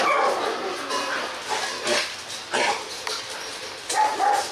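Hmong bobtail dogs giving short yips and whines. The calls are spaced out, with the loudest near the start and again near the end.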